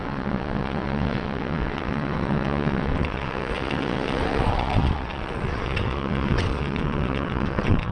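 Car traffic passing steadily on and below a road bridge, mixed with wind buffeting the microphone, with one sharp knock about seven and a half seconds in.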